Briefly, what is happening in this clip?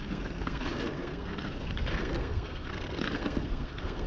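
Mountain bike rolling fast down a loose dry dirt trail: tyre noise on dirt and gravel with wind rushing over the microphone, and frequent small knocks and rattles from the bike over bumps.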